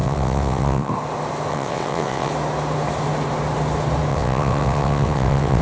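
Diesel railcar's engine running as the train approaches: a steady low drone that dips about a second in and grows louder again near the end as the train nears.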